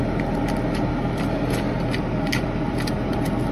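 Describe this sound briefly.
Light metal clicks and taps as the water pump cover and its bolts are handled and fitted onto a Yamaha YZ80 clutch cover, a few irregular ticks over a steady low hum.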